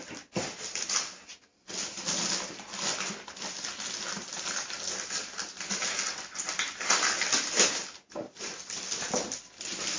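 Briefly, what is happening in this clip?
Thin plastic bag crinkling and rustling in irregular handfuls as it is pulled off a car amplifier, with a few brief pauses.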